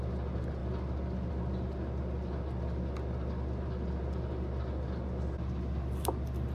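Steady low hum, with a few light clicks and one sharper click about six seconds in.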